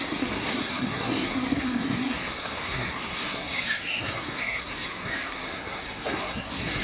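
Sea lions and gulls splashing and thrashing in the water in a feeding scramble for fish scraps, with gulls' short high cries throughout. A low drawn-out moan runs from just after the start to nearly two and a half seconds in.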